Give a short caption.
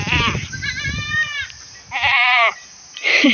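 Goats bleating: about four separate bleats.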